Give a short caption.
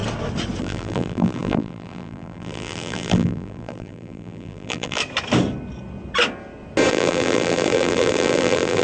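Sharp metal clicks and clanks of ordnance being handled and slid into place on a parked AH-64 Apache, over a low hum.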